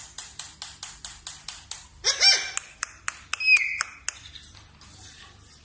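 Caged ring-necked parakeets: a fast run of sharp clicks, about seven a second, for the first two seconds, then a short squawk and a brief whistled note.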